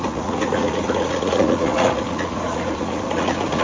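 Miele Professional PW6055 commercial washing machine in its cotton prewash: the drum turning and wet laundry tumbling, with faint irregular taps and splashes over a steady low hum.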